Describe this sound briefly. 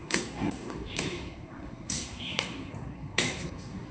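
Pruning shears snipping through rosemary branches.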